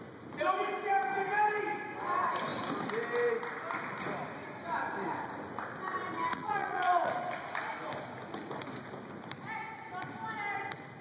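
A basketball bouncing on a hardwood gym floor during play, with voices shouting and calling out across the echoing gymnasium, and a few sharp knocks.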